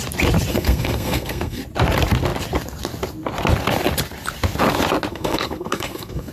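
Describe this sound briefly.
Clear plastic packaging tray and cardboard box crinkling and crackling as a toy figure is worked out of them, with irregular sharp snaps.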